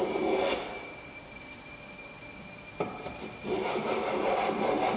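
Small hand plane shaving along the edge of a hardwood board to round it into a thumbnail profile. A rasping planing stroke ends within the first second; after a sharp click about three seconds in, a second long stroke starts.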